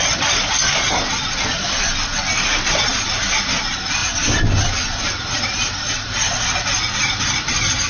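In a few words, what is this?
stirring spoon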